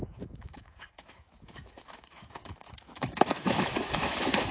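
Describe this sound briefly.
A horse's hoofbeats at a canter.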